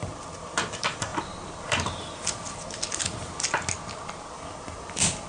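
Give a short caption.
K'nex plastic rods, connectors and a wheel clicking and snapping together as they are handled and fitted, in light irregular clicks.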